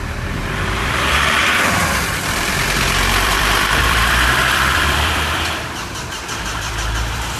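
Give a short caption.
A car passing on a wet road.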